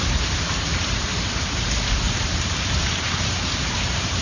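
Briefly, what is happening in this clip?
Light, steady rain falling on trees and grass: an even hiss with no thunder.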